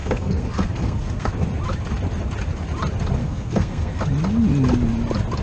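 Pedal boat underway: its pedal drive and paddle wheel knock and click irregularly over the churning of water. A brief low hum rises and falls about four seconds in.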